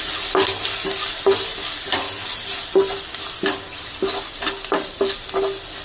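Wooden spatula scraping and tapping against a nonstick pan, a stroke every half second or so, as chopped onions and masala powders are sautéed in hot oil. Under it the oil sizzles steadily.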